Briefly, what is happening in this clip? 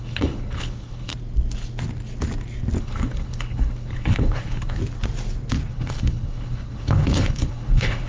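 Gloved hands working hot poured sugar on a silicone baking mat: irregular sticky crackling, peeling and crinkling as the cooling sugar is lifted off the mat and folded, with a few sharper clicks. A low steady hum runs underneath.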